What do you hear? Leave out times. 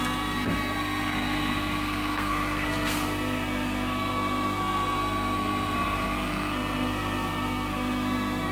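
Steady whirring hum of a hot-air rework gun and bench equipment running while the solder under a new USB-C connector is reflowed.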